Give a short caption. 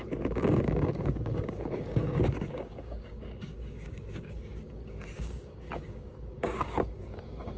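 A cardboard box being handled and its lid lifted off: scraping and rustling of card, with several sharp taps.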